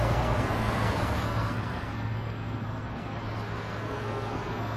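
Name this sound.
traffic noise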